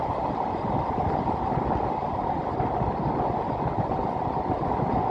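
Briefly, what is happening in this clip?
Broad-gauge commuter train running on ballastless slab track along an elevated viaduct, heard from the coach doorway: a loud, continuous rumble of wheels on rail with a steady ringing hum.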